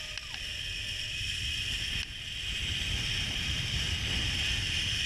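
Zip-line trolley running down the steel cable, a steady whirring hiss that grows louder as the rider gathers speed, mixed with wind rushing over the microphone. Two sharp clicks sound about half a second and two seconds in.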